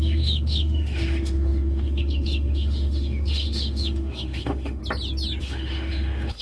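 Half-grown chicks peeping continuously, many short downward-sliding peeps overlapping, over a steady low hum that cuts off suddenly near the end.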